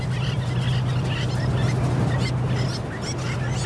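A flock of terns calling: scattered short, high chirps over a low steady hum.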